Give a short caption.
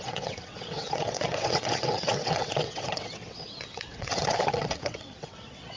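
Small homemade two-wheeled RC toy car running over rough concrete: a rapid rattling buzz from its little motor and plastic lid wheels that comes and goes as it drives, with a few sharp knocks as it bumps and tips.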